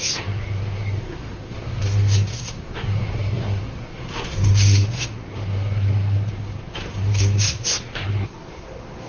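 A kitchen knife scraping and cutting the peel off raw green bananas, in four short strokes about two seconds apart, over low handling noise that stops near the end.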